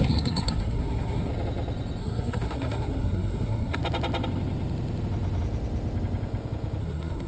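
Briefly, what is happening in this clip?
Slowed-down live sound from a bird feeder where house sparrows are feeding and flapping, drawn out into a low, murky rumble that sounds creepy.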